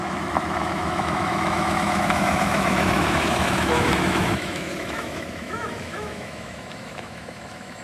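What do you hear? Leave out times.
Volkswagen Transporter T5 pickup's 2.5 TDI five-cylinder turbodiesel driving slowly, with its tyres on gravel.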